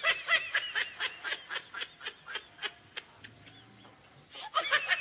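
High-pitched giggling laughter in quick repeated bursts, strongest in the first second and again near the end, over sharp crackling pops from food frying in oil in a pan.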